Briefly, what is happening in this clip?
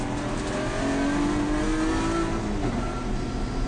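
Race car engine heard from inside the cabin on a track lap, its pitch climbing under full throttle and dropping sharply under braking, several times over. Road and tyre noise runs underneath.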